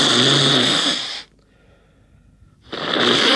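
A man snoring loudly in his sleep: two long snores, each about a second and a half, the second beginning about two and a half seconds in.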